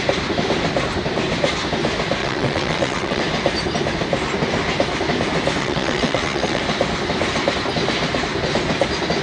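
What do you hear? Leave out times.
Freight train's loaded coal wagons running past at maximum permitted speed: a steady rumble with a rapid, unbroken clatter of wheels on the rails.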